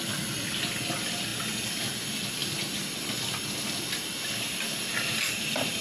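Water running steadily, with a few light clicks.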